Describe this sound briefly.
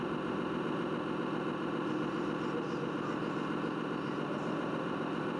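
Steady engine sound of a 1:8 scale radio-controlled model truck carrying the microphone, running evenly with a fine, fast pulse.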